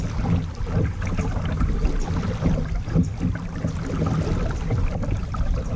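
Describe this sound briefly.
Kayak on a flowing river: water rushing and lapping close to the hull.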